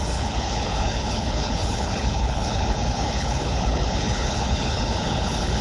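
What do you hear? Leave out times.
Freight cars of a Florida East Coast Railway train rolling steadily across a trestle bridge: a continuous loud rolling noise of wheels on rail, heaviest in the low end.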